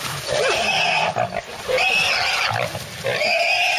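A small feral boar squealing loudly while caught and held by hunting dogs: three long squeals of about a second each, close together.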